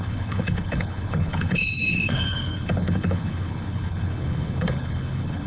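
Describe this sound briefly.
Computer keyboard keys and mouse buttons clicking in a scattered handful of sharp taps.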